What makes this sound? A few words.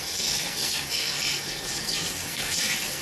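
water tap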